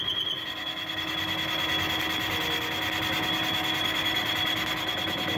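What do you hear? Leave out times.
Mazak CNC lathe turning a spinning crankshaft, the tool in the cut giving a steady high-pitched squeal over the machine's running noise.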